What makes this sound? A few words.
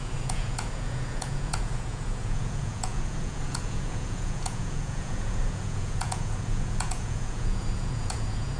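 computer mouse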